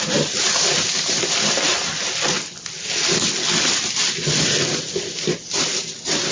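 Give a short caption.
Plastic bubble wrap rustling and crinkling as hands pull and fold it inside a cardboard box, with a few sharper crackles.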